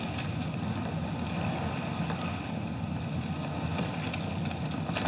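Steady low rumble of wind blowing across the microphone, with no distinct events.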